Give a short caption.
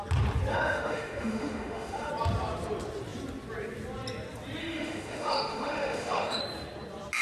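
Basketball game in a large gym.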